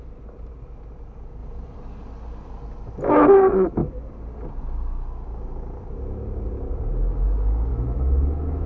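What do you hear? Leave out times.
Inside a car's cabin in the rain.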